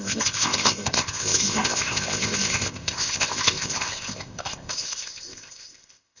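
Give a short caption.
A steel spoon beating dalgona coffee mixture in a stainless steel bowl, with rapid, continuous clinking and scraping of metal on metal and a wet stirring swish.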